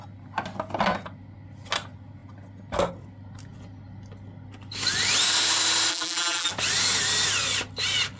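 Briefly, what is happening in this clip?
A run of sharp clicks and knocks.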